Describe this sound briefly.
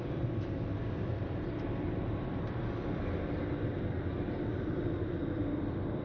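Commuter ferry's engines running at the landing.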